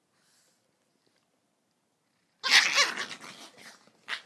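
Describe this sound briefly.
Two Chihuahuas play-fighting, growling and snarling in irregular bursts as they mouth at each other.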